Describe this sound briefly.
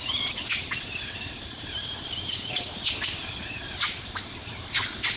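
A baby macaque squeaking.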